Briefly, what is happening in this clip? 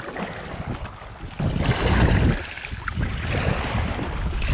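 Wind buffeting the microphone over water lapping and sloshing around a kayak.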